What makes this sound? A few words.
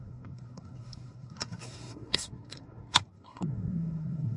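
drink can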